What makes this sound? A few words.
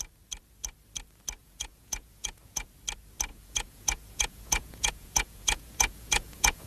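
ticking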